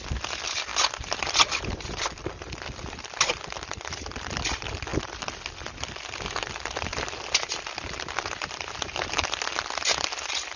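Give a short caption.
Rain on plastic sheeting.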